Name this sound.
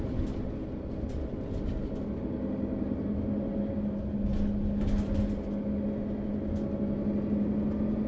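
bus engine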